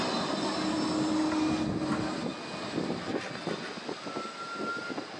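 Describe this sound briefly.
Blackpool Bombardier Flexity 2 tram running past close by on street-level rails.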